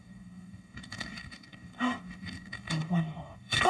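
A few soft clicks of licorice allsorts candy wheels being handled, then a tower of the candy wheels toppling onto the table with a short clatter near the end. A long, falling "Oh" from a voice follows at once.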